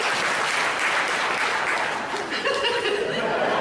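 Audience applauding, the clapping thinning out about halfway through, with a few voices calling out over it near the end.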